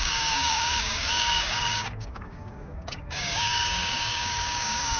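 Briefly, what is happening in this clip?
Small electric power tool motor, like a drill, running with a steady whine and hiss. It stops and starts again several times.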